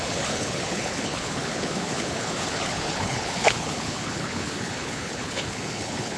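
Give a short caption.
Shallow rocky river running over stones and small rapids: a steady rush of water, with a couple of brief knocks.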